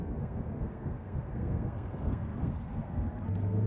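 Road and engine noise inside a moving taxi's cabin: a loud low rumble. A steady low hum joins it near the end.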